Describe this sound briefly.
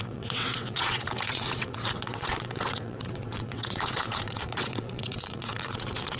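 Foil trading-card pack wrapper being torn open and crinkled by hand: an irregular run of crackles and rips.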